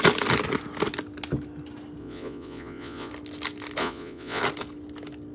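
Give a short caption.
Cellophane wrapper of a Panini Prizm Draft Picks football card cello pack crinkling and tearing as it is ripped open.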